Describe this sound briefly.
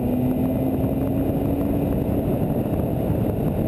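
A vehicle engine running under way over a constant loud noise.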